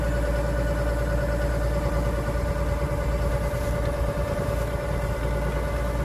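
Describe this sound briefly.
Kubota DC-105X rice combine harvester's diesel engine running steadily while its unloading auger discharges grain into a truck. It is a constant drone with a steady hum above it and no change in pitch.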